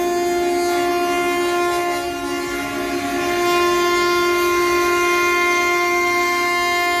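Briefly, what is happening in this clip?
Semi-truck horns held on continuously, several steady pitched tones sounding together.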